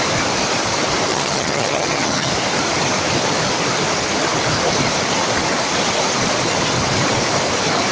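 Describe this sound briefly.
Shallow mountain stream rushing over and between boulders: a steady, unbroken rush of water.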